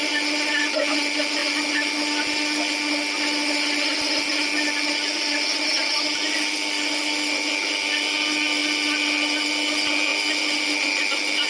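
Dremel rotary tool running at a steady speed through its flexible shaft, the carving bit grinding into a small wooden rose part. The motor holds one constant pitch throughout, with the rough grinding of the bit on the wood.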